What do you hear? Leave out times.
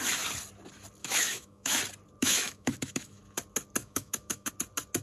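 Small steel trowel scraping and slapping wet concrete as it is spread.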